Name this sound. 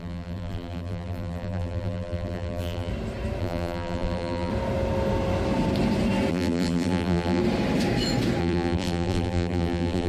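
train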